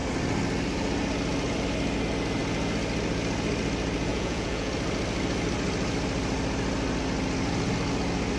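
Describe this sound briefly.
Farm tractor's diesel engine running steadily as it drives through deep floodwater, with its tyres churning and splashing the water.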